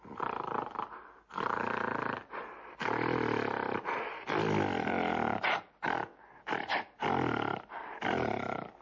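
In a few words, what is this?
gorilla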